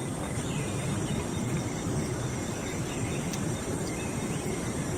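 Outdoor ambience dominated by a steady, high-pitched drone of insects, with a few faint chirps and a couple of small clicks.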